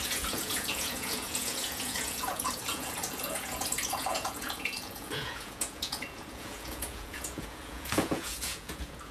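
Kitchen tap water running into a sink, splashing, until about five and a half seconds in; then a few light clatters and one louder knock near the end.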